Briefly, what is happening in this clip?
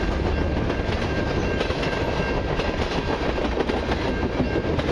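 Level-crossing bells ringing steadily as a CN freight train approaches.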